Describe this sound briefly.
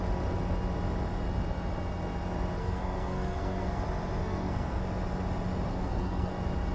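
Suzuki GSR 750's inline four-cylinder engine running under way at a steady speed.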